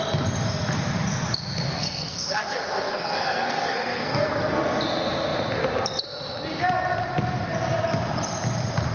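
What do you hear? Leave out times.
A basketball being dribbled and bouncing on a hardwood gym floor during play, with players' voices calling out across the reverberant hall.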